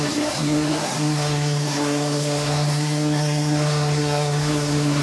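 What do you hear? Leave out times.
Steady, loud machine drone with a low hum, dipping briefly a few times.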